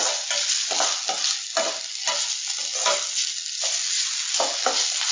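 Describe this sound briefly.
Grated amla, onions and thuthuvalai leaves sizzling in oil in a stainless steel kadai while being sautéed. A perforated steel ladle scrapes across the pan in irregular strokes over a steady sizzle.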